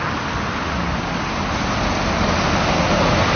Soundscapes > Urban
City bus engine and passenger transport vehicle. Low-frequency diesel engine rumble. Air-brake hiss during stopping, subtle vibrations from the chassis, tire noise rolling over asphalt. Occasional mechanical rattling and distant urban ambience such as traffic and wind. Recorded on iPhone 15 in Tampere. Recorded on iPhone 15 outdoors at a city bus stop on a busy urban street. Used for study project purposes.
bus, pubic, vehicle